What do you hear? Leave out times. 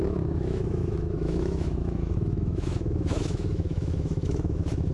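Dirt bike engine running steadily under the rider while riding over a dirt track, with wind noise on the microphone.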